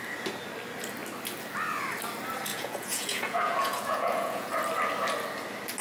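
Small clicks and smacks of fingers picking at a curry chicken leg on a steel plate. An animal calls in the background: a short rising-and-falling cry about two seconds in, then longer, louder cries through the middle.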